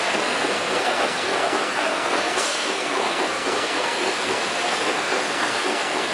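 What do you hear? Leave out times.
Automatic bottle capping and labeling line running: conveyor and machinery clattering steadily as plastic bottles rattle along the line, with a faint steady hum through much of it.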